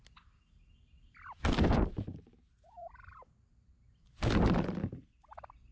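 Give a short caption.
Wild turkey gobblers gobbling repeatedly.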